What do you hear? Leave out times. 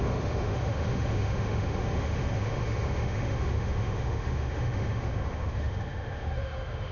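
Douglas DC-6's number 1 and 2 Pratt & Whitney R-2800 radial engines running at low power, heard from inside the cockpit.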